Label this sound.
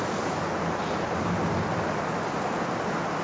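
noise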